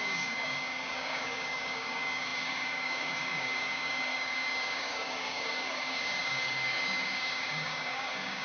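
Hand-held electric heat gun running steadily, blowing hot air onto a plastic car bumper to soften it for pushing out a dent. A steady rush of air with a thin high whine over it.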